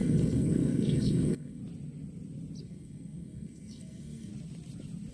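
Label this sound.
wind, birds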